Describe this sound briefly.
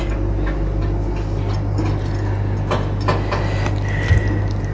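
Scattered light clicks and taps of a serving spoon, pan and dishes being handled in a kitchen, over a steady low hum.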